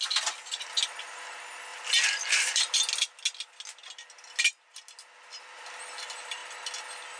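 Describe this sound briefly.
Angle grinder with a cutoff wheel cutting through a steel rear cab floor support, in repeated loud bursts with the motor running between cuts.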